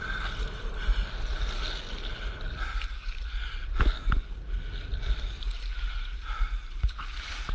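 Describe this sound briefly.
Wind buffeting the microphone of a camera on a stand-up paddleboard as a constant low rumble, with water sloshing and splashing against the board on choppy sea.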